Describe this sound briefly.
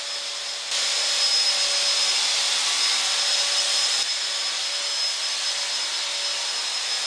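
Handheld electric cold fogger spraying disinfectant: a steady motor whine over a rush of air.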